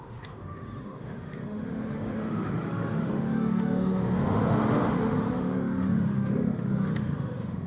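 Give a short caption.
A motor vehicle drives past.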